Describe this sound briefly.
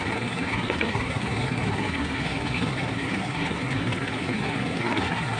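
Isuzu 4HL1 four-cylinder diesel engine idling steadily.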